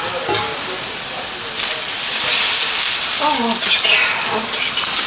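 Semolina pancakes sizzling and crackling in hot oil in a frying pan, with a few small clicks as a knife and fork move them in the pan.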